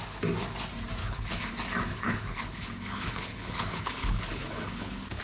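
Wet sponge scrubbing a soapy glass gas hob and granite worktop: short, irregular rubbing strokes with small clicks and knocks, and one dull thump about four seconds in.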